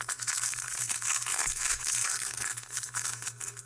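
Foil trading-card pack wrapper being crinkled and pulled open in the hands: a dense, irregular crackling that dies down about two and a half seconds in. A steady low hum runs underneath.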